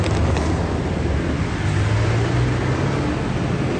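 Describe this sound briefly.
Steady low rumble of vehicle noise.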